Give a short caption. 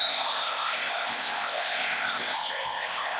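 Basketball game din echoing in a large hall: many overlapping distant voices, sneakers squeaking on the court and a ball bouncing, with no single sound standing out.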